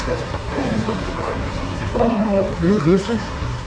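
Dogs barking and vocalizing in a playgroup, with people talking over them.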